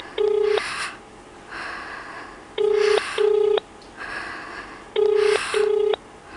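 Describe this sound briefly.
Telephone ringback tone.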